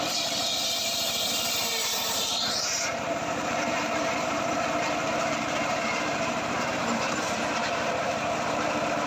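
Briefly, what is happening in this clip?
Homemade engine-driven circular sawbench running steadily while its blade cuts through a teak log.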